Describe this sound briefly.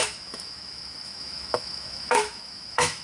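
Sharp tool blows on bamboo.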